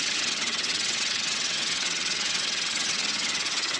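Cordless power ratchet running steadily, turning a new spark plug down its threads in the plug tube of a supercharged 5.0 V8; it stops just after the plug reaches the bottom of its threads.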